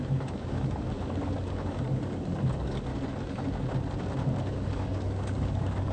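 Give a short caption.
Norfolk Southern freight train's autorack cars rolling past, their wheels rumbling and clacking on the rails in recurring bursts, over steady heavy rain.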